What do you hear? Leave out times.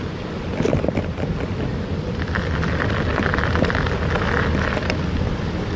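Riding noise from a moving bicycle: wind rumbling on the phone microphone over a steady rough rush, with many sharp clicks and rattles from bumps in the road.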